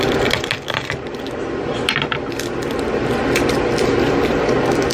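Garlic cloves being crushed under the flat of a chef's knife and peeled by hand on a bamboo cutting board: a few sharp clicks and taps, the loudest about half a second in and about two seconds in, over steady background noise.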